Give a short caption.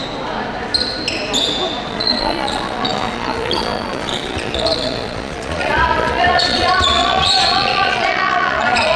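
Handball game in a reverberant sports hall.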